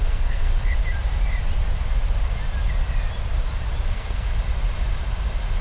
Berlin, Buch, Mittelbruch / Torfstich - wetland, nature reserve
16:00 Berlin, Buch, Mittelbruch / Torfstich 1